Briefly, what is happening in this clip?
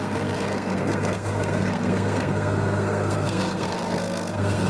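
Hand-held chisel shaving a spinning wooden spindle on an electric lathe: a continuous scraping hiss of wood being cut, over the lathe motor's steady low hum.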